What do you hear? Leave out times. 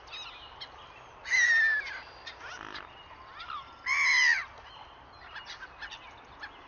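A flock of gulls calling over open water: many short, harsh calls.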